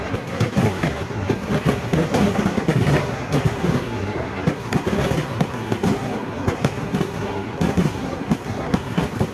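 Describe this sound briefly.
Kerala vedikkettu fireworks going off in a dense, unbroken barrage, bangs following one another too fast to count.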